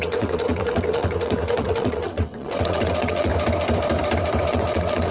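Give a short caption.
Electric sewing machine running a straight stitch through layered fabric, with rapid, even needle strokes.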